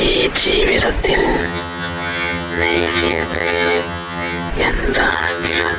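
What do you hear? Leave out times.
A person whispering in short breathy phrases, with a few light clicks in between.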